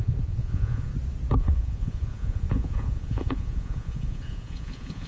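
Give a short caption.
Paintball fire.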